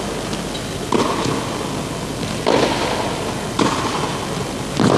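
Tennis ball struck back and forth with rackets in a rally: four sharp pops, roughly one every second and a quarter.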